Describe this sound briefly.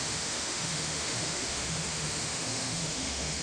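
Waterfall's steady rush, water cascading down a steep rock face, an even hiss with no breaks.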